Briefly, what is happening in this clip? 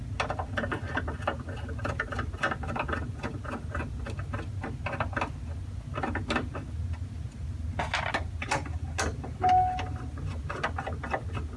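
Phillips screwdriver turning screws out of a metal battery-cartridge cover: faint, irregular small clicks and ticks.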